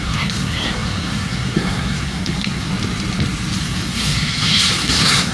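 A house fire burning, with a steady low rumble and a couple of sharp pops; faint distant voices in the background.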